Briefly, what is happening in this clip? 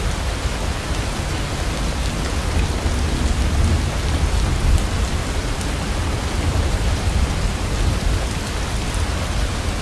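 Steady, dense rainfall, an even hiss of rain on surfaces.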